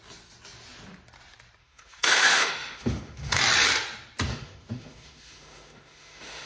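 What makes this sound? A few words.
packing tape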